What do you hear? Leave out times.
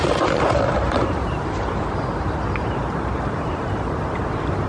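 Pony drinking water from a bucket held out by hand.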